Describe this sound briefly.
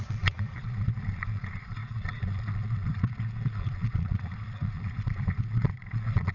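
Steady low rumble of wind and jostling on a mountain-bike action camera's microphone, with scattered knocks and rattles.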